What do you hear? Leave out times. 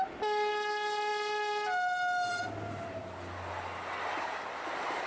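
Dubbed recording of an SNCF BB 67400 diesel locomotive: two short horn toots.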